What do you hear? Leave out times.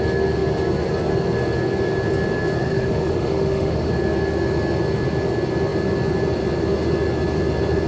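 Jet engines and cabin of an Airbus A321 airliner climbing out after take-off, heard from a window seat beside the engine: a steady drone with a low rumble, a held mid-pitched hum and fainter high whines.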